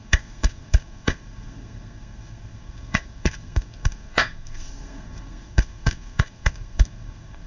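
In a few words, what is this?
finger snap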